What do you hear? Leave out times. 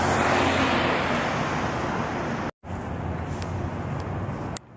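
Steady road traffic, cars and trucks passing on a multi-lane roadway, with wind on the microphone.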